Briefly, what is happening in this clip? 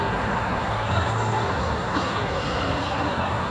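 Outdoor ambience: a steady background hiss and low hum.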